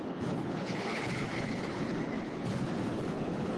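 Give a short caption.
Mascletà: a dense, unbroken barrage of firecracker bangs, strings of masclets going off in rapid succession.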